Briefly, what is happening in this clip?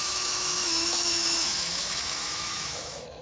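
A small motor whirring.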